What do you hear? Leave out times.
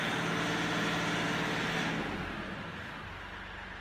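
Kioti DK4510 compact tractor's 45 hp diesel engine running steadily while the loader hydraulics work a front snowplow, with a few clunks.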